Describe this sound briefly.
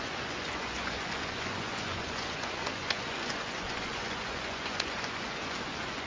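Steady rain: a dense, even hiss of falling rain with a few sharper drop ticks now and then.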